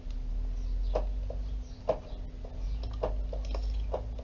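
Short, soft knocks about once a second, with lighter ticks between them, while a motorcycle's rear brake is bled through a tube into a jar. Faint birdsong is heard over a steady low hum.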